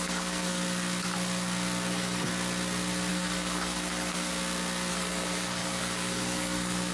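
Steady electrical mains hum with a few faint clicks.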